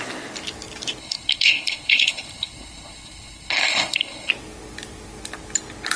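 Small metal parts and a hex driver being handled on a table: a few sharp clicks and clinks about one and a half to two seconds in, and a short scraping rattle near the middle, followed by faint ticks.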